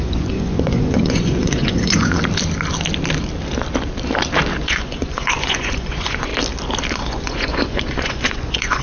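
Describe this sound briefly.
Close-miked chewing and mouth sounds of someone eating jajangmyeon, noodles in black bean sauce, heard as a steady run of short, irregular clicks and smacks.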